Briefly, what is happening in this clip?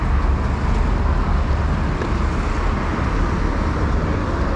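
Road traffic on a wide city avenue: cars and a bus passing over a steady low rumble.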